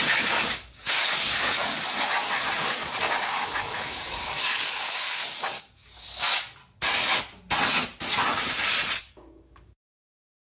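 A hissing spray: one long burst, then several short ones, cutting off about nine seconds in.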